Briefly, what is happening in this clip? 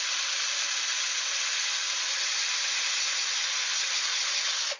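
Power-driven wire brush scouring rust off the steel mounting face of a car's rear spindle: a steady, high-pitched scrubbing.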